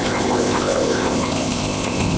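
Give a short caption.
Gaggia Anima Prestige coffee machine's pump running during its descaling cycle, pushing water and descaling solution through the system: a steady buzz with a hiss of water.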